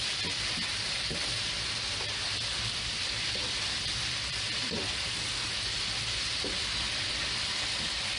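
Collard greens frying in bacon grease in a skillet, a steady sizzling hiss, with a few light knocks of a wooden spoon against the pan as they are stirred.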